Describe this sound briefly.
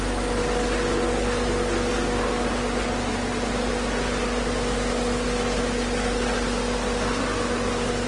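EPS/XPS styrofoam waste crusher running while foam sheets are fed into its hopper and ground up: a loud, steady machine noise with a constant hum.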